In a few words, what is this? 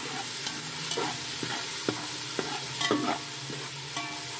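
frying food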